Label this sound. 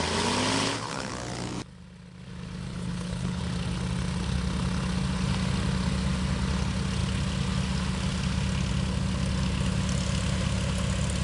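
aircraft engine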